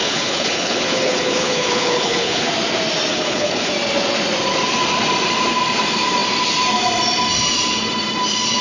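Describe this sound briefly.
An R142A subway train pulling into an underground station: a loud, steady rumble of wheels on rail with high squealing from the wheels and brakes, gliding in pitch as the train slows.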